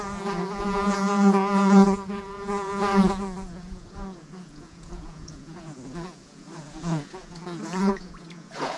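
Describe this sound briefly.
A flying insect buzzing close to the microphone.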